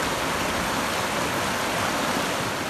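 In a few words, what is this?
stream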